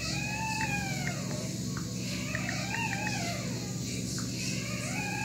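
Three faint, drawn-out meow-like calls from a small animal, each rising and then falling in pitch, spaced about a second apart.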